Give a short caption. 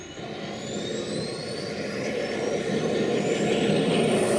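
A turbine on an Antonov An-12 spooling up at start.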